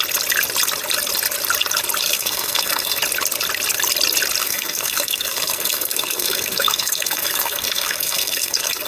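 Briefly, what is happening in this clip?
Small forest stream trickling and splashing over stones and past a fallen log.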